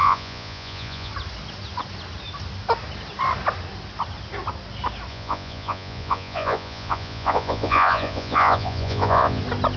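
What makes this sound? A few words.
chicken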